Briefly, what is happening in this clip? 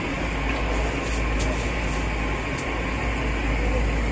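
Steady background hum and hiss with a deep low rumble, like a fan or air conditioner mixed with the din of the surroundings, and a few faint clicks.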